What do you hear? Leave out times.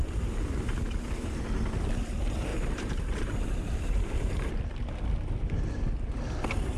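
Wind buffeting the camera microphone and mountain bike tyres rumbling over a packed-dirt trail during a descent, steady throughout.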